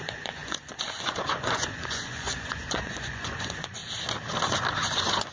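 Pages of a glossy paper catalogue being turned by hand: paper rustling and crinkling with many small sharp clicks, the loudest page flip near the end.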